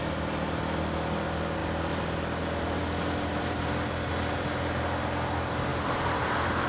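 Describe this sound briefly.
Small motor scooter engine running steadily while riding at cruising speed, mixed with wind and tyre noise.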